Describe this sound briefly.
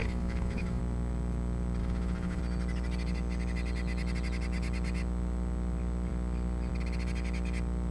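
Owls in a nest box giving fast rattling, trilling calls in three bursts.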